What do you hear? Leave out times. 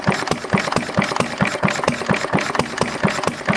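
Single-cylinder Briggs & Stratton engine with a see-through glass cylinder head.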